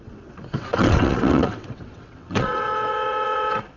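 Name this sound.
car horn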